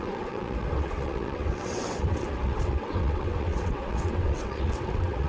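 Scissors snipping coriander stems into a plastic colander: a string of small, sharp snips at an uneven pace. Underneath runs a steady background rumble and hiss.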